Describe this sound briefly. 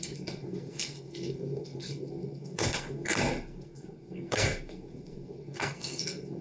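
Plastic toy train carriages cracking and crunching under a stiletto heel: scattered snaps and creaks.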